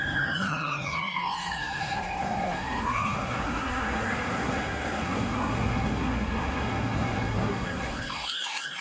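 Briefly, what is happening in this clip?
UK emergency vehicle sirens on passing vehicles.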